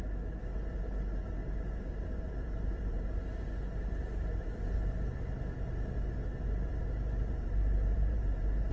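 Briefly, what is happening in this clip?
Car cabin noise: the low rumble of the engine and road while driving slowly, easing off while the car waits at a light.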